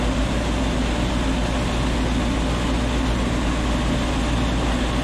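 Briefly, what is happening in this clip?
Stock 2016 Polaris Axys 800 two-stroke twin snowmobile engine, with stock exhaust pipe and silencer, on a dyno pull.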